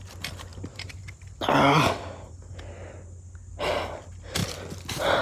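A man's pained groan and gasping, wheezy breaths: a drawn-out groan about one and a half seconds in, then two shorter breathy sighs. Faint crunches of footsteps on dry leaves and stones lie between them.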